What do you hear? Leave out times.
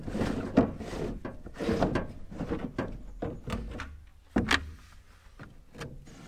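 Scattered faint clicks.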